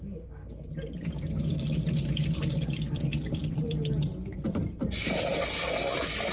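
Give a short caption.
Kitchen tap running into a stainless-steel sink while rice is washed by hand in a rice cooker's inner pot.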